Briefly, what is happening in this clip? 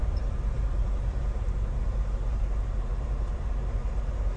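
Semi truck's diesel engine and road noise, a steady low drone heard inside the cab while driving.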